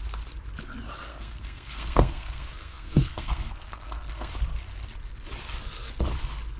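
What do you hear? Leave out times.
A person eating spicy braised chicken with rice: chewing and crinkly rustling, with a few sharp knocks of utensils.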